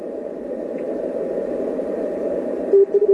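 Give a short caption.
Morse code (CW) coming through an Icom IC-7610 HF transceiver.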